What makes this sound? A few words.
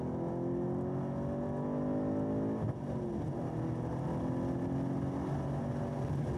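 car engine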